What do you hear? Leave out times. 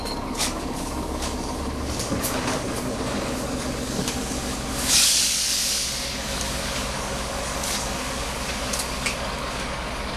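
Karosa Citybus city bus heard from inside the cabin, its engine running as it comes to a stop.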